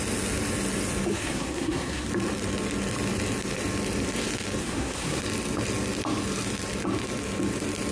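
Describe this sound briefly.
Chopped onions and garlic sizzling in olive oil and butter in a nonstick frying pan. A spatula stirs them, knocking and scraping against the pan now and then.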